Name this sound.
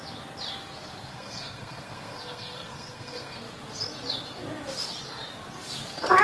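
cat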